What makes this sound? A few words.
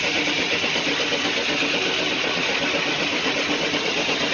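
sawmill saw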